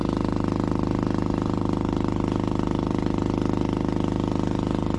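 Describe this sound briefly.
Engine of a motorized outrigger boat (bangka) running steadily under way.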